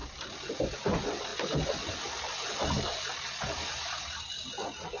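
Sea water sloshing against a small fishing boat's hull, with a steady hiss and irregular low knocks.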